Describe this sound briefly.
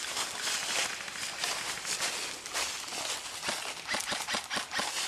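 Airsoft guns firing in rapid bursts.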